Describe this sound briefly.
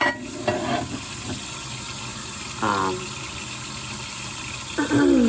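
Tap water running steadily into a kitchen sink during dishwashing.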